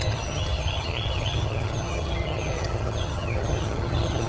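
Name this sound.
turkey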